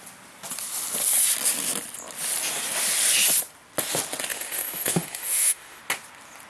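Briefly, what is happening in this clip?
Cardboard box being handled and its contents shifted: a tap.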